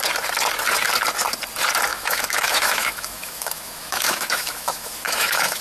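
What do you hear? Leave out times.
Eggshells clicking and knocking against one another and against a plastic bowl as eggs are handled, with a run of small crackling sounds.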